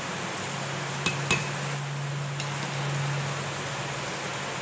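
Chicken curry and water boiling hard in an open aluminium pressure cooker, giving a steady bubbling hiss. Two sharp metal clinks come about one and a half seconds in and a fainter one a second later, as something metal knocks against the pot.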